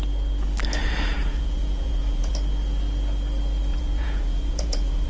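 Computer mouse buttons clicking a few times: a single click, then clicks in quick pairs, over a faint steady electrical hum.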